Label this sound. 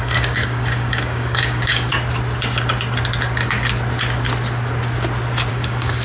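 radiator cap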